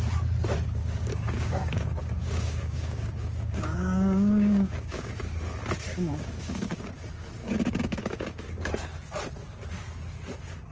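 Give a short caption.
Rustling and scraping of a fabric seat cover being pulled over a truck seat and strapped down, with scattered short clicks and a few brief muttered vocal sounds, over a low steady hum.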